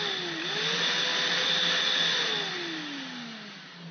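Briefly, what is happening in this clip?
Wet-and-dry vacuum cleaner used as a blower.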